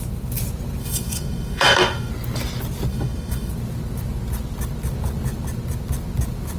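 A pencil being sharpened with a few scraping strokes, then a single sharp knock about one and a half seconds in. After that, an 8B graphite pencil makes quick short strokes on paper, several a second, laying in feathering lines.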